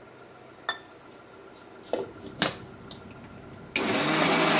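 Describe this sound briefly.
Electric mixer grinder grinding a wet masala paste in its steel jar. A few sharp clicks as the jar and lid are handled come first.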